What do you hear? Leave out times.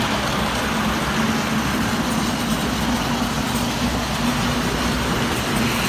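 Standard gauge tinplate toy train running around the layout: a steady rattling hum of its motor and wheels on the metal track.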